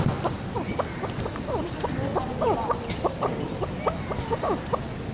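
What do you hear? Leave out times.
Chukar partridge clucking: a long, rapid run of short chuk-chuk calls over a steady high whine.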